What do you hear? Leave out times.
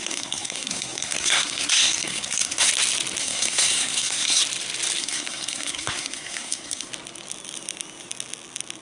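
Wood campfire crackling, with irregular sharp snaps over a soft hiss.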